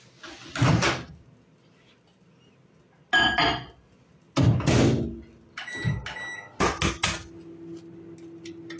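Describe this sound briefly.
Kitchen handling sounds: a door or cupboard opened and shut, crockery clinking with a ringing note, a knock and a few sharp clicks.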